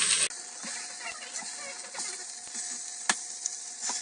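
Beef short ribs sizzling as they sear in hot oil in an electric multi-cooker's stainless pot on high sauté: a steady high hiss with small crackles, loud at first and dropping suddenly about half a second in, with one sharp tick near the end.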